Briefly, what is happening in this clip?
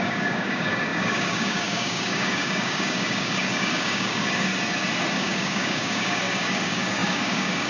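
Loud, steady machinery din of a railway locomotive and carriage repair workshop.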